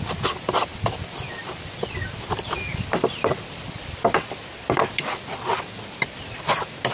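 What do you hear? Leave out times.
Scattered knocks and clicks of wooden parts and tools being handled and set down on a wooden workbench.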